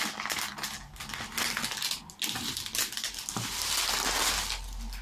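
Packing wrap crinkling and rustling in irregular bursts as it is pulled off the doll's hands.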